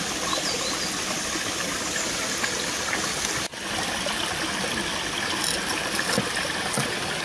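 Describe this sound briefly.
A large knife cutting through a crisp breadcrumb-coated Scotch egg on a wooden board.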